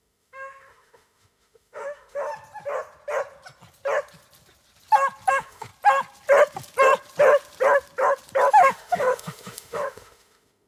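Hunting hound barking in a long string of short, high yelps, two or three a second, louder in the second half. This steady barking is how a hound sounds while running a snowshoe hare's track.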